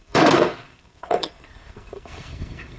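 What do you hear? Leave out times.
Hammer tapping a metal pick to drive the pad retaining pin out of a Porsche Macan's front brake caliper.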